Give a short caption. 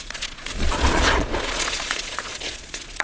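Blocks of gym chalk crushed and squeezed by hand in a bowl of loose chalk powder: a steady fine crunching and crackling.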